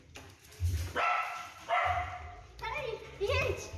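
A dachshund barking a few short barks, about a second apart.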